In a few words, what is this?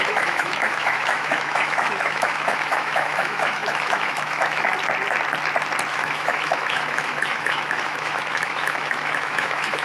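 applause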